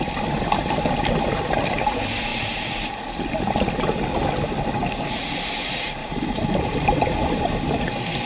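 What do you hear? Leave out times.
Underwater sound of a scuba diver breathing through a regulator.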